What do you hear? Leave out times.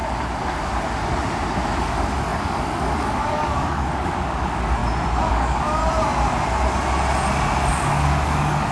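Steady rumble and hiss of road traffic, unbroken throughout.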